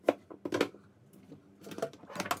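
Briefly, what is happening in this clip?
Kitchen knife cutting apples on a cutting board: irregular sharp taps of the blade striking the board.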